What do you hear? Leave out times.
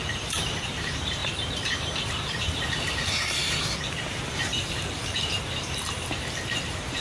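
Eating sounds: a few sharp lip-smacks and wet mouth clicks from chewing soft cooked sweet potato, with faint bird chirps in the background.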